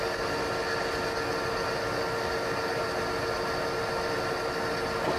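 General-purpose lathe running steadily while a drill bit bores into the end of a turning steel shaft: a steady whine of several tones over rough machine noise, with a brief tick about five seconds in.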